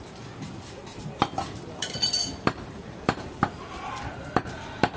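A butcher's large knife chopping goat meat on a wooden log block: about half a dozen sharp strikes at uneven spacing. A brief metallic clink rings out about two seconds in.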